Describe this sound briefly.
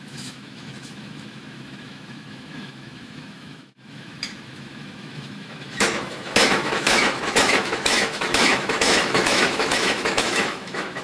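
Blacksmith's hammer striking steel on an anvil: a steady run of blows, a few single blows, a pause.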